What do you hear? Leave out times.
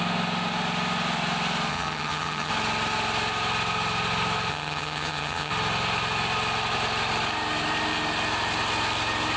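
Razorback mini track loader's engine running steadily while the loader is driven and worked on its joystick.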